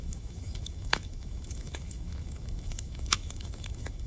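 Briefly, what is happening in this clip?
Fire crackling: a steady low rumble with sharp pops at irregular intervals, a few of them louder.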